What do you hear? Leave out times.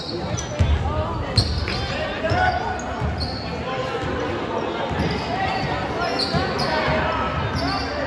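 A basketball bouncing on a gym's hardwood floor during play, with short high sneaker squeaks scattered through and players' and onlookers' voices in the hall.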